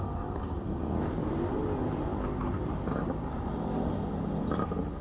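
Vehicle engines idling nearby with a steady low rumble.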